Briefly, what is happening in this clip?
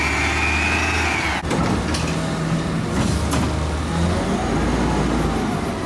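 Front-loading garbage trucks with Curotto Can automated cart arms at work.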